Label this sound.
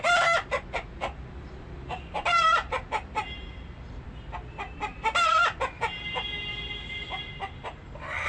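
chicken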